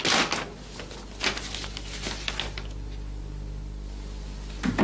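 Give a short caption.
Letters and envelopes being sorted and picked up by hand.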